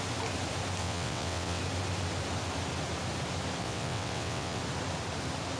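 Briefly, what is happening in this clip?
Steady, even rushing noise of the forest outdoors, unchanging throughout, with no distinct events.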